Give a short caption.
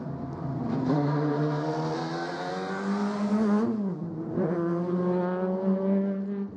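Fiat Punto Super 1600 rally car's 1.6-litre four-cylinder engine at high revs, rising in pitch as it accelerates.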